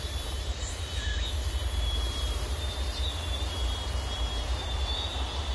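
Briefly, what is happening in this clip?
Cicadas singing.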